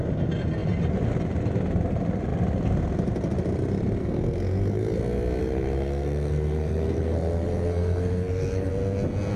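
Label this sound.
kart engine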